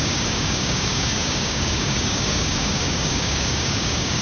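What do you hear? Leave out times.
Steady rush of a mountain creek's water tumbling over stones.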